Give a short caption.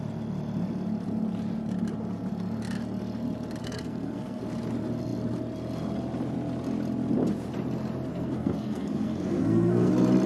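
Parsun 5.8 outboard motor running at low throttle.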